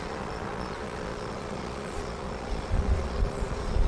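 A steady low droning hum with a few even tones, with short low rumbles about three seconds in.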